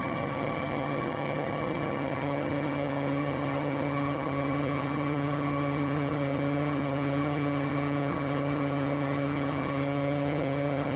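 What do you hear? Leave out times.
Metal lathe running while a large drill in the tailstock bores out a metal workpiece under flood coolant, giving a steady machine hum with several fixed tones.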